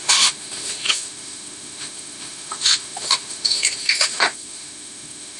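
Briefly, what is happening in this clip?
Paper tag and ribbon being handled as a bow is tied.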